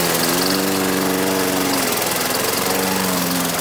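Craftsman walk-behind gas lawn mower running at speed while cutting long grass. Its steady engine note dips and recovers a couple of times.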